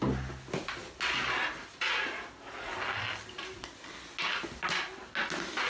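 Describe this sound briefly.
Street-hockey shooting practice: irregular sharp clacks and knocks of hockey sticks and balls hitting a hard floor and goalie gear.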